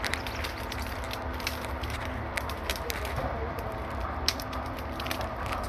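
Walking through dense undergrowth: leaves and stems brushing and rustling, with scattered sharp cracks of twigs snapping underfoot, over a low rumble of mic handling.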